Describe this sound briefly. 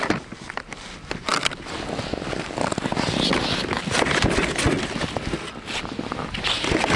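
Continuous crackling and scraping handling noise, thick with small clicks: gloved hands, clothing and snow working around a plastic ice-fishing sled box while a caught zander is put into it.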